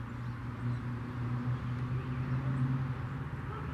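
A low, steady motor hum that swells slightly and then stops about three and a half seconds in.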